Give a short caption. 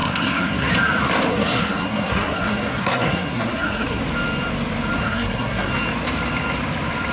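Heavy earthmoving machinery running steadily: diesel engines of dump trucks, a bulldozer and a wheel loader.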